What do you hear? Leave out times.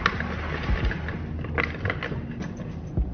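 Wire whisk stirring rice-flour batter in a plastic bucket: irregular clicks and knocks of the wires against the bucket's sides, with the swish of the batter in between.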